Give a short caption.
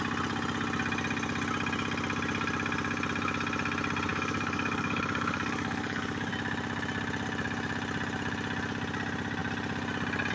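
Kubota two-wheel walking tractor's single-cylinder diesel engine running steadily.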